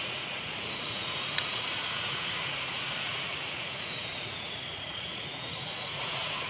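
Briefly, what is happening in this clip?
Insect chorus.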